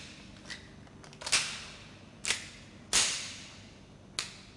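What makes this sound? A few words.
airsoft pistol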